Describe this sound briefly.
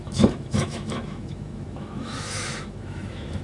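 Kitchen knife cutting and scraping small hatahata (sandfish) on a plastic cutting board while the fish are being gutted.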